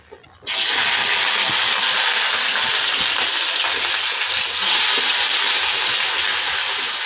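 Paneer cubes frying in hot oil in a kadai: a steady sizzle that starts suddenly under a second in.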